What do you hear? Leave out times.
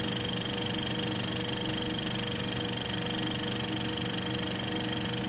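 Steady mechanical whir and hum of an 8mm film projector running, with a constant high whine over it.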